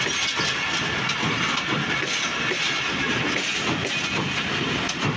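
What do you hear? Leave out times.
Pakistan Railways passenger coaches rolling past close by over a steel girder rail bridge: a steady, loud rumble of steel wheels on the rails, with irregular knocks from the wheels.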